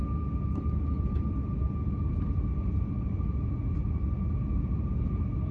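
Airliner cabin noise during the descent to land: a steady low rush of engines and airflow with a constant high-pitched whine above it.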